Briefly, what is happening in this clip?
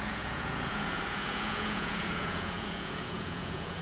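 Steady low drone of four-engine turboprop military transport planes flying overhead.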